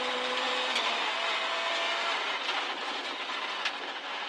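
Citroën C2 R2 Max rally car's 1.6-litre four-cylinder engine, heard inside the cabin at speed. It holds steady revs under a constant rush of tyre and road noise. About halfway through the engine note drops away, leaving mostly the rush, and it picks up again near the end.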